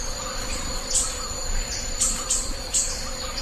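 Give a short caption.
Insects chirping: short high chirps repeating irregularly over a steady high drone, beginning a moment in after a brief silence.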